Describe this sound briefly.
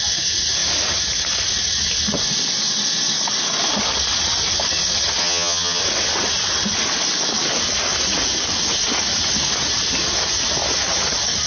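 Steady high-pitched drone of insects, with a fine pulsing texture, and scattered faint clicks and rustles.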